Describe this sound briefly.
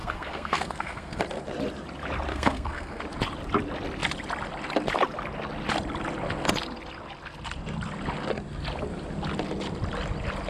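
Kayak paddling on calm water: paddle blades dipping and splashing, with water dripping off the blades and running along the hull in many small irregular splashes.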